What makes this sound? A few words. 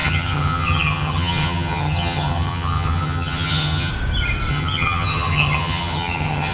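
siren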